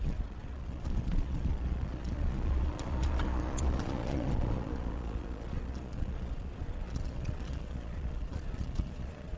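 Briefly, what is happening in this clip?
Wind rushing over the microphone on a moving bicycle, with scattered clicks and rattles from the bike.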